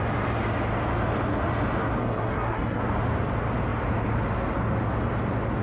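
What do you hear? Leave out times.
Steady, even drone of distant city traffic with a constant low hum underneath.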